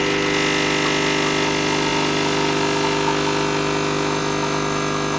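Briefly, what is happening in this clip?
Krups Nescafé Dolce Gusto capsule coffee machine brewing a lungo, its pump running with a steady hum as it forces water through the capsule.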